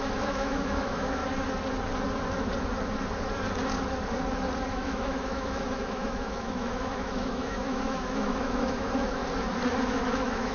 Whitestone, Exeter - Merrymeet Bees
My mum (103 yrs on May 19th) has always loved bees. Dad, when he was alive used to have 3 or 4 hives. Just recently a friend has introduced a hive in Mum's front garden, close to an apple tree and virginia creeper. She loves it. The honey is gorgeous. Recorded using a home made SASS rig based on 2 Primo EM 172 capsules to Olympus LS14 placed about 10 cms away, off set to rhs at the level of the landing stage . An overcast but mild day with a light breeze. What a frenetic and wonderful sound.